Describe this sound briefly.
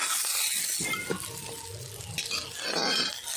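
Fish pieces frying in hot oil in an iron wok.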